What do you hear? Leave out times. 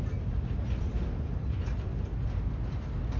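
G22 diesel locomotive's engine running loud and steady.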